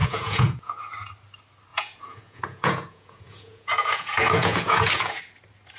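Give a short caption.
Hands working on a steam iron's plastic housing and wiring.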